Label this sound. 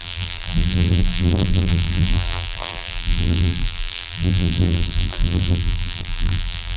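frying onion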